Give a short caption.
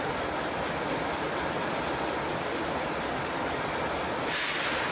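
Freight train with diesel locomotives moving slowly toward the listener, a steady train noise with no horn.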